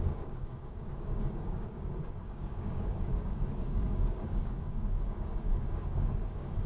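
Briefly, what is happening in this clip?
Road and tyre noise inside a Tesla electric car's cabin at about 60 mph on the freeway: a steady low rumble.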